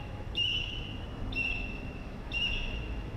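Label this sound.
whistle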